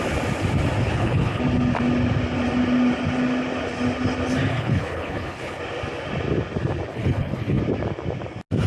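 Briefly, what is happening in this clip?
Class 390 Pendolino electric train at the platform, giving off a steady hum and rush of running equipment.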